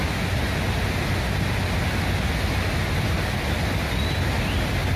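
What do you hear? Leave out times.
Steady outdoor rushing noise with a strong low rumble, even throughout.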